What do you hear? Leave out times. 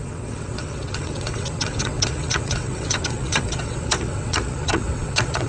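Irregular sharp clicks and taps from a screwdriver worked in a hole in the side of a Homelite Super XL chainsaw's housing.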